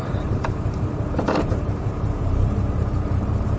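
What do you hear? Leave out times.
Pickup truck engine running steadily at low speed, heard from inside the cab as a low, even rumble.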